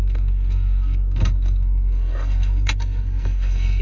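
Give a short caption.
Dodge Durango SRT's 6.4-litre 392 HEMI V8 idling steadily with a deep low hum.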